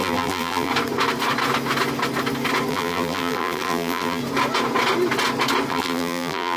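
Paper rustling and crinkling as a strip of craft paper is handled and folded by hand: a run of quick, irregular crackles over a steady low hum.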